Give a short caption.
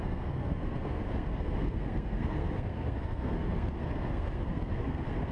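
Car driving at a steady speed: an even, unchanging low rumble of tyres on the road, wind and engine.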